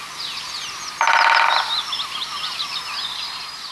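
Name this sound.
woodpecker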